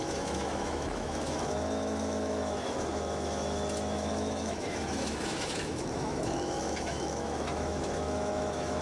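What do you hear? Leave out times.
A rally car's engine running hard from inside the cabin, its pitch stepping up and down repeatedly with gear changes and lifts. Scattered sharp clicks and rattles come through over it.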